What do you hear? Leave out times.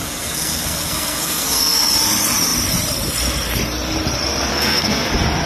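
Motor traffic passing on a rain-wet city street.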